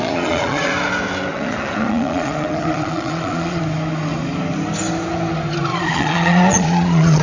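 Several drift cars sliding through a corner together, their engines revving up and down as the drivers work the throttle, with tyres squealing and skidding. The engine notes rise and fall throughout and get louder about six seconds in.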